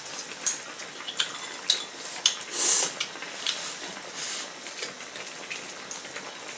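Chopsticks and utensils clicking against bowls at the table, in scattered light knocks. A short breathy rush of noise about two and a half seconds in is the loudest sound.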